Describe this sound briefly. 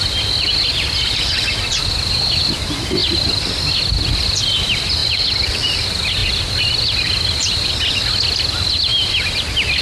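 Insects chirping in a steady, evenly pulsing high drone, with many short high bird chirps scattered through it over a low rumble.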